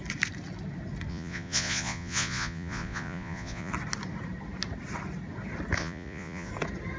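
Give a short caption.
Handling noise as a smartphone gimbal is worked out of its foam-lined zippered hard case.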